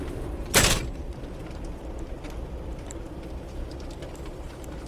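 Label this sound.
rain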